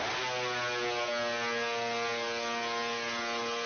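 One long, loud horn blast used as a DJ horn sample: it swoops up in pitch as it starts, then holds a single steady note.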